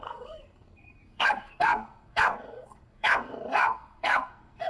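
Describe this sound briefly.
Four-month-old treeing feist puppy barking at quarry in a wire cage trap.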